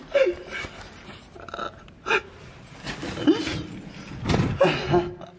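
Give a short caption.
Excited gasps, laughter and short unclear exclamations from people close to the microphone, with a couple of sharp knocks from the handheld camera being moved.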